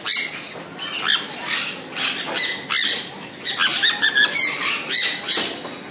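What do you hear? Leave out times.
A group of sun conures giving many short, sharp calls in quick, irregular succession.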